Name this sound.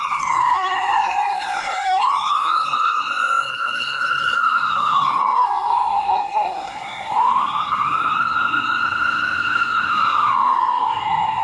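siren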